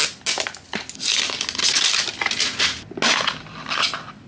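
Plastic packaging of a blind-box toy cube crinkling and rustling in irregular bursts as it is unsealed and opened by hand.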